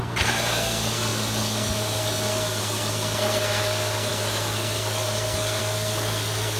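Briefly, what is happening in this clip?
Farmall M tractor's four-cylinder engine running steadily, belted to a Belsaw circular sawmill.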